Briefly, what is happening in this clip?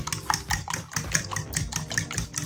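A metal fork whisking raw eggs in a ceramic bowl, clicking against the bowl in a fast, even rhythm.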